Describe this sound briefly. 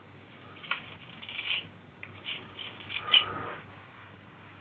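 Marshall Wells Zenith Prince straight razor scraping through lathered stubble on the neck and jaw, a faint dry crackle. It comes in about eight short runs of strokes with brief pauses between.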